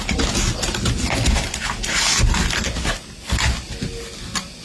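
Starched cotton fabric strips and wired ribbon rustling as they are handled and looped over the wooden dowels of a bow maker, with two sharp clicks, one a little over a second in and one past halfway.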